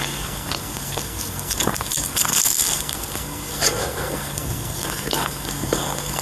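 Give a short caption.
Biting into and chewing a slice of homemade pizza close to the microphone: short crisp crunches and wet mouth clicks.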